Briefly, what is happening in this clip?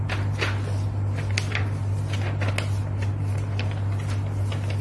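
Paper sheets rustling and crackling as handwritten pages are moved and laid out, in short irregular crackles, over a steady low hum.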